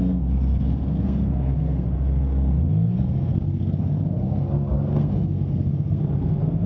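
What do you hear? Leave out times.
Several demolition-derby compact cars' engines running and revving over and over, pitch rising and falling as they throttle up and back off, several engines heard at once.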